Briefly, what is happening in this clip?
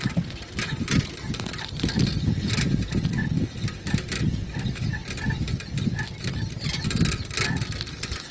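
Irregular rattling and clicking from a vehicle travelling over a rough dirt road, over a low uneven rumble that swells and fades.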